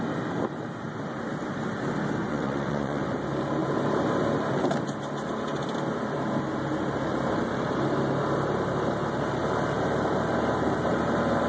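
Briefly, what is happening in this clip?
Small engine of an open three-wheeled scooter car running steadily on the move, under a rushing noise of wind and road.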